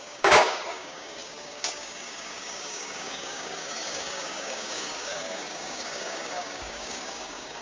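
A loud, sharp knock about half a second in, a smaller one a second later, then a steady low noise.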